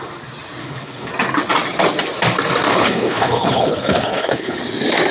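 Skateboard wheels rolling over concrete, with a run of sharp clacks and knocks of boards that starts a little over a second in.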